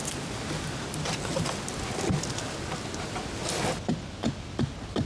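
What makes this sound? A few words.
digging pole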